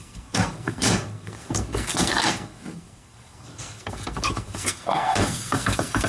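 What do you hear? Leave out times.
Screwdriver turning the bearing-retainer screws into a Harley-Davidson WLA star hub, metal on metal.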